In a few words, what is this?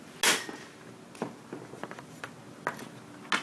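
hockey stick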